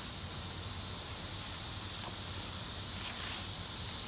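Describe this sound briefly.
Insects droning steadily in a high, unbroken band.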